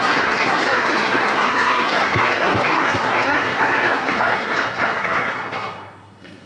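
Audience applauding, a dense crackle of many hands clapping that dies away about five and a half seconds in, with three brief low thumps about two and a half seconds in.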